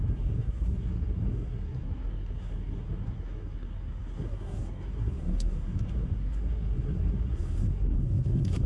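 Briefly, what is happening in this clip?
Car being driven, heard as a steady low rumble of engine and tyre noise.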